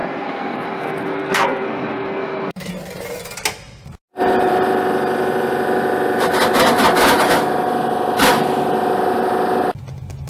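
Electrical and cooling equipment of a standing Railjet train humming steadily, a drone with a held tone, with an occasional sharp knock. After a brief cut the hum comes back louder with more fan-like noise. Near the end it gives way to a quieter sound with a quick run of clicks.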